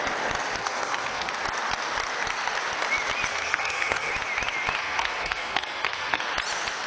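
Spectators applauding, dense clapping that thins out and stops near the end. A wavering whistle sounds over it partway through.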